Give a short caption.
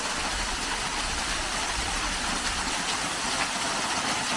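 Small waterfall rushing steadily.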